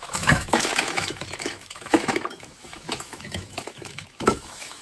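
Burnt-out firebox bricks of a brick stove crumbling and knocking as they are pried and pulled loose from under the metal cooking plate, with scraping and clinks from a crowbar and hammer. Irregular knocks and scrapes, the loudest about two seconds in and another near four and a half seconds.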